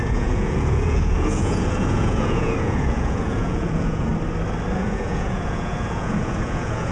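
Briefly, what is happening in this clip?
Peterbilt 320 refuse truck with a Wayne Curbtender automated side-loading body at work: its engine and hydraulics whine up and down in pitch several times as the arm cycles, with clanks and hisses of air.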